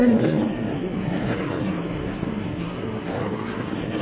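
A man's voice trails off in the first moment, then a steady background hiss and rumble of an old recording fills the pause.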